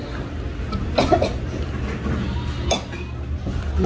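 A metal spoon clinking against a ceramic soup bowl: a quick cluster of knocks a little over a second in and a single knock near three seconds.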